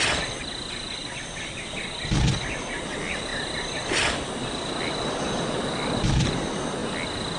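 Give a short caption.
Digging in sand.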